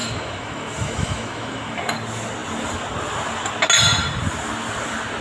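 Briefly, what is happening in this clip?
Metal automatic-transmission parts clinking against each other and the aluminium case as they are handled: two sharp ringing clinks.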